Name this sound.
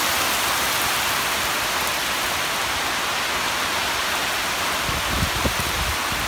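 rain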